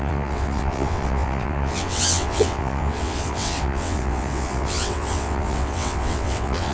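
Light rubbing and scraping of a match-fishing pole being handled and shipped out, over a steady low rumble.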